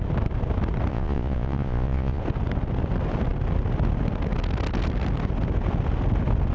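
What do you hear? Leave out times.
Steady wind rush over the microphone from a Harley-Davidson touring motorcycle at cruising speed, with a low rumble of engine and road underneath.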